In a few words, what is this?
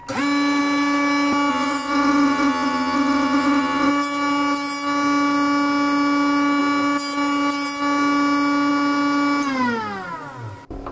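thickness planer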